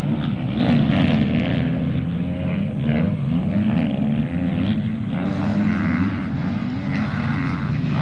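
Several motocross dirt bikes racing on a dirt track, their engines revving up and down over one another as the riders accelerate and back off through the turns and jumps.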